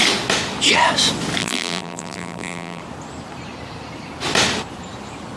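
Bow shot at a whitetail deer: a sharp snap as the arrow is loosed, then several more sharp knocks and rustles over the next two seconds as the arrow strikes the deer, and one more brief noise near the end.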